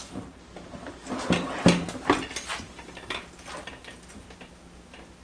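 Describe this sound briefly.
Hard plastic cart bed and its bolts and washers being handled and shifted: scattered knocks, scrapes and light clicks.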